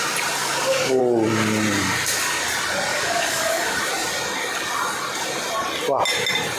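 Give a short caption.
A man's long, falling "mmm" of enjoyment while chewing, over steady room hiss.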